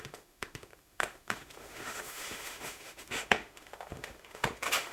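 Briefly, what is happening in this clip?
Paper takeout boxes being handled: a string of light taps and knocks as they are moved and set down.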